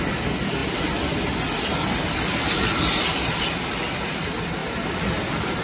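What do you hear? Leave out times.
Lionel 1101 postwar O-gauge steam locomotive and its tin-plate cars running on three-rail tubular track: a steady rolling rumble and motor whir that swells in loudness a few times as the train comes around.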